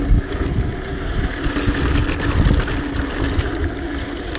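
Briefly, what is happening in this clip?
Giant Talon 27.5 mountain bike rolling along a dirt singletrack: tyre noise and a steady hum, with rattles and sharp knocks as the bike goes over bumps, and wind buffeting the microphone.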